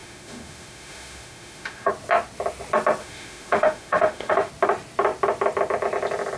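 A run of sharp, ringing clicks of hard statue parts knocking together or against the table. They start about one and a half seconds in, come faster and faster, and run into a quick rattle that dies away near the end.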